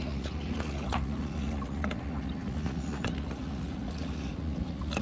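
Wind on the microphone making a steady low rumble, with a few sharp metallic clicks from a wrench tightening a cable clamp onto a battery terminal, the loudest about half a second in.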